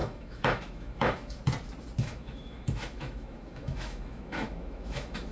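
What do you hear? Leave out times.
Kitchen knife chopping vegetables on a cutting board.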